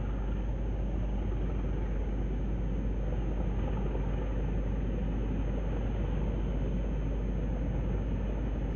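Class 37 diesel locomotives' English Electric engines giving a steady, deep rumble as the train pulls away, fading out at the very end.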